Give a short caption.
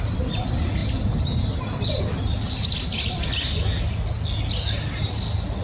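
Small birds chirping and trilling on and off over a steady low rumble of outdoor background noise.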